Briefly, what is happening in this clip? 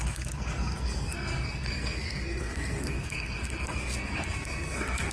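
Cats eating from ceramic bowls: scattered small chewing and licking clicks over a steady low background hum.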